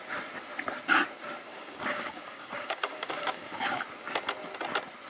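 African wild dogs calling during an attack on a wildebeest, with short, irregular high-pitched yelps and squeaks.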